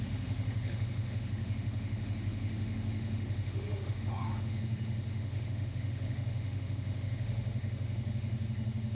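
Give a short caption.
The 1973 Plymouth Scamp's engine running at a steady idle.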